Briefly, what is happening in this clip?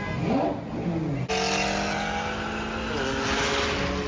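Lamborghini Aventador SVJ's V12 engine running and revving.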